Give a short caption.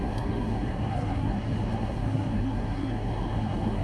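Steady low hum of a car idling, heard inside its cabin, with a few faint clicks of chewing and eating over it.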